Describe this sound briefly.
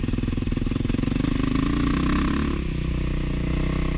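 Beta 500 dual-sport motorcycle's single-cylinder four-stroke engine, fitted with a new FMF 4.1 muffler, running hard under way. Its pitch falls and climbs again with the throttle a few times.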